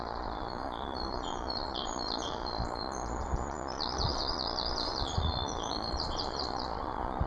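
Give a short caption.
Small songbirds chirping and singing in quick repeated trills throughout, over a steady outdoor background hiss.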